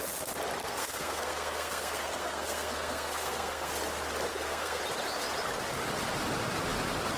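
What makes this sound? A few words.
stream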